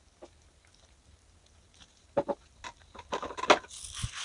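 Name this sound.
boiling pot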